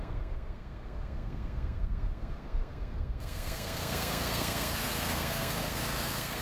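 Low wind rumble on the microphone. About three seconds in it cuts to a walk-behind snowblower running, a steady engine drone under the hiss of snow being thrown.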